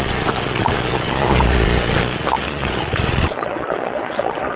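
Motorcycle engine running at low speed over a rough stone track, with knocks and rattles as the bike rides over loose rocks. About three and a half seconds in, it cuts to a small stream trickling over stones.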